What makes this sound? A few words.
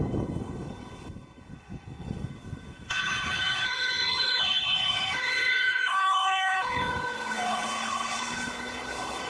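siren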